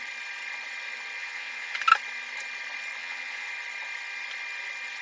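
Steady high-pitched whine with faint hiss, with one short click about two seconds in.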